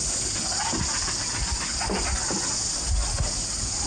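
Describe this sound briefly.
Insects droning in a steady high-pitched chorus.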